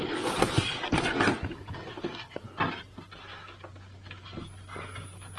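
Clicks and knocks of hard plastic dash parts being handled: the instrument cluster and headlight switch housing of a 1978 Chevy Nova. The handling noises are dense for about three seconds, then thin out, over a steady low hum.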